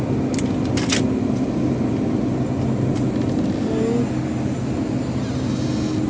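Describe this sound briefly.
Steady mechanical hum from the supermarket's refrigerated display cases and ventilation.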